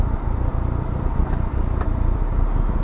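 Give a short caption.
Low, steady rumble of a car's engine and road noise heard inside the cabin of a car stopped in traffic.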